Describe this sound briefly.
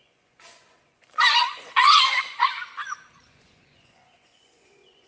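Puppy yelping after a run-in with a cat.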